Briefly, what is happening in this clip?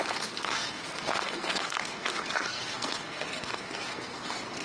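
Traxxas 1/16 Summit VXL RC truck running over gravel, with its tyres and chassis crunching and clicking and short rising whines from its electric motor.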